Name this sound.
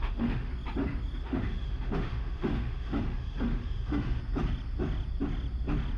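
toy train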